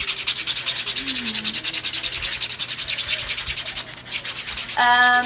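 A nail buffer rubbing quickly back and forth over a dip powder nail in fast, even strokes. The strokes stop about three and a half seconds in.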